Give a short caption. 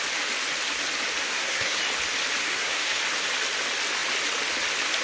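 A small stream of water running and splashing down a mossy rock channel in a thin cascade: a steady rush of water.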